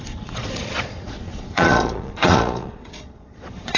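Steel knocking against steel three times, the last with a brief metallic ring: a new piece of steel being set into the cut-out in a rusted trailer frame for a test fit.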